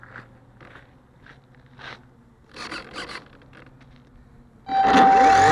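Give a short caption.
Short scrapes and rubs of the model plane being handled on the ground.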